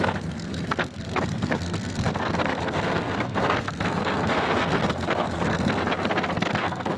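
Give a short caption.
Wind rumbling on the microphone of a bike-mounted phone as a mountain bike rides a rough dirt road, with frequent knocks and rattles as the bike jolts over the ruts and gravel.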